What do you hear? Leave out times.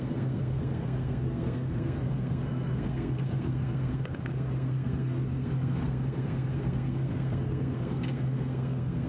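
Steady drone of an ATR 42-600's Pratt & Whitney PW127 turboprop engine and propeller at low taxi power, heard inside the cabin: an even hum with a strong low tone.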